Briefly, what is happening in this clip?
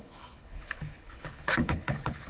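Cooking utensils handled against pots, with scattered knocks, clinks and scrapes as a wooden skimmer stirs saffron rice in a metal pot.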